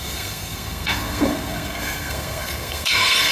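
Long metal spatula stirring and scraping cauliflower around a large metal kadhai, with the sizzle of vegetables frying in hot oil. After a couple of faint taps, it starts suddenly about three seconds in with a clatter and a burst of scraping and sizzling.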